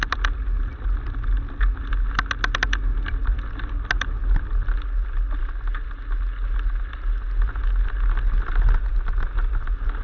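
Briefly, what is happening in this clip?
Wind rushing over the microphone of a camera riding on a mountain bike.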